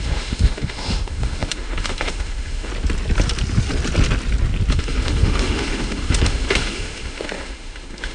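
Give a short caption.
Mountain bike ridden over rough singletrack: tyres rolling and knocking over rocks and roots, with frequent sharp clatters and rattles from the bike, under a steady low rumble of wind on the microphone.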